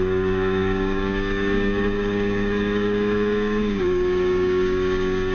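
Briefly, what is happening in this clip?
Sport motorcycle's engine running at part throttle, heard from onboard with wind rush. Its pitch rises and falls gently.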